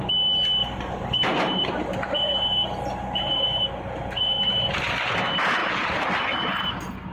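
Back-up alarm on a compact track loader beeping about once a second over the loader's diesel engine running steadily. It opens with a brief burst of TV-static noise and a steady tone.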